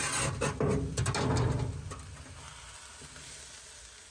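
Sausages sizzling loudly on a grill over a fire, with a couple of sharp knocks, likely from a utensil, in the first second or so. The sizzle dies down after about two seconds to a faint hiss.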